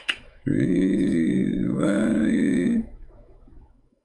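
A long, low, rough vocal sound lasting about two seconds, beginning under a second in, after a few quick clicks.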